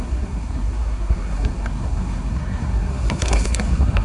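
A low steady rumble, with a few short crackles of plastic packaging being handled near the end.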